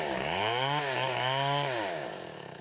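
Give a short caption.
Stihl 070 two-stroke chainsaw running hard while cutting into a hardwood log, its engine pitch swinging up and down several times under load.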